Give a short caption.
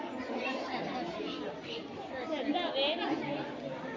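Many children's voices chattering at once in a large hall.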